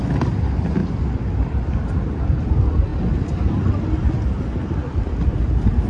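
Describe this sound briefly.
City street ambience.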